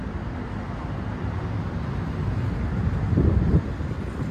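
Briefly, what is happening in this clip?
Busy city street traffic passing steadily.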